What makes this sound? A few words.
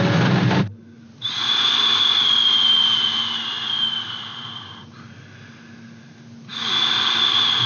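rumble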